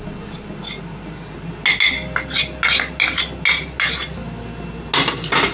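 Steel spoon clinking and scraping against a small steel bowl as ground spices are knocked off it: a quick run of sharp clinks starting about two seconds in, then a couple more near the end.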